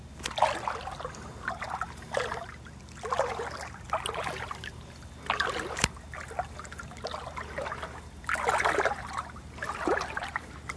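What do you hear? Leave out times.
Footsteps wading through shallow water.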